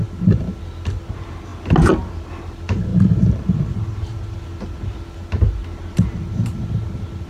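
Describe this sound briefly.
Metal fidget spinners clicking and clattering against one another as they are handled and stacked into a tower.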